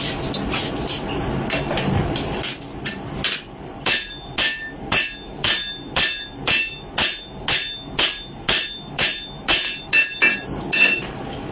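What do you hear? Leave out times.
Blacksmith's hand hammer striking a red-hot Damascus steel knife blade on the anvil, flattening it with a hardy flatter.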